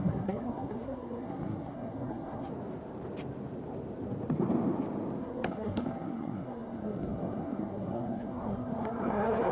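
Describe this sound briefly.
Badminton rackets striking a shuttlecock during a rally.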